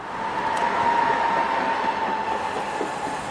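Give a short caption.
Two-car Tatra T3 tram set passing close by on street track.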